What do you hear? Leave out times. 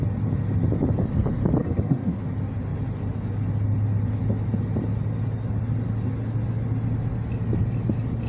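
Car driving along, heard from inside the cabin: a steady low engine drone under tyre and road noise, swelling a little in places.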